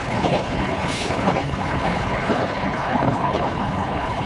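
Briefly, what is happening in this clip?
Toyo Rapid Railway 2000 series electric train running at speed, heard from inside the cab.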